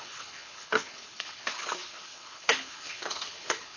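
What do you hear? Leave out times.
Bamboo poles knocking together and being struck and split with a machete: a long run of sharp, irregular knocks and cracks, some with a short hollow ring.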